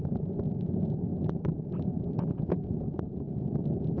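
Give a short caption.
Steady low rumble of a bicycle riding on wet pavement in the rain, tyre and wind noise on the bike camera's microphone, with many scattered sharp ticks.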